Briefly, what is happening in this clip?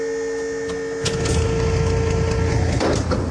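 BMP infantry fighting vehicle's UTD-20 diesel engine being started: a steady electrical hum.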